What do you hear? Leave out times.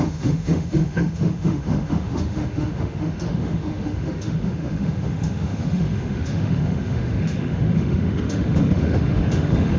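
DB class 64 tank steam locomotive running with its train. First a steady rumble of the passing train.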